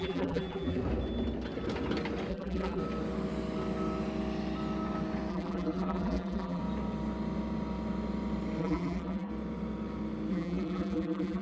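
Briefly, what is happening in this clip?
Hydraulic excavator's diesel engine running steadily.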